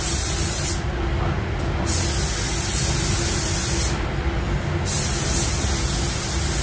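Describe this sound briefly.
Gravity-feed air spray gun hissing steadily as it sprays pearl white basecoat onto a car bumper.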